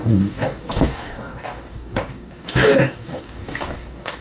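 A person coughing and clearing the throat a few times in short separate bursts, the loudest about two and a half seconds in.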